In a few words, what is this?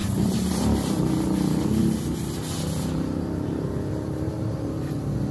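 draining oil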